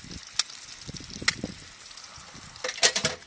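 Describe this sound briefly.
Eggs and sausage slices sizzling in a frying pan on a portable gas stove, with a few sharp clicks.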